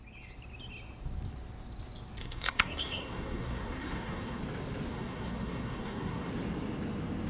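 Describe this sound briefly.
Outdoor ambient noise fading in.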